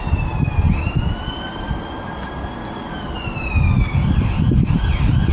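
A siren wailing in slow rising and falling sweeps, switching to quicker yelps about three and a half seconds in, with gusts of wind rumbling on the microphone.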